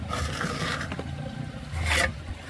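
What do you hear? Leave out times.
Plastering float scraping and rubbing over wet cement render in irregular strokes, some sharper and louder than others, over a steady low hum.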